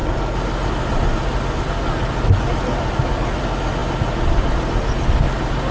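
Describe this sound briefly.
Safari bus's engine idling with a steady low rumble.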